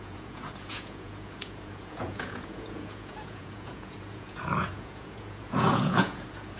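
A dog growls twice during a scuffle with another dog that is mounting it, a short growl about two thirds of the way through and a longer, louder one near the end.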